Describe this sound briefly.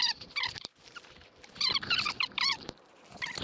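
A parrot chirping in quick runs of short repeated calls.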